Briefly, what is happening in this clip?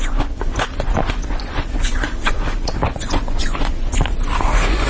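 Close-miked biting and chewing of a seed-speckled pastry. It is a steady run of many short clicks and wet mouth sounds.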